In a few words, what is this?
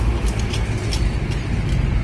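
diesel engine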